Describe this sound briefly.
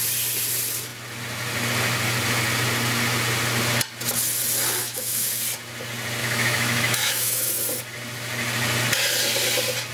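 Vertical belt sander running with a steady motor hum while a wooden radio cabinet panel is pressed against the abrasive belt.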